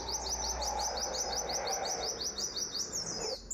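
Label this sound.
white-eye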